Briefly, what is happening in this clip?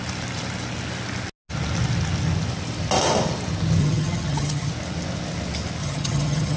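Sugar syrup bubbling at a rolling boil around cubes of chhena, the syrup-cooking stage of chhena murki.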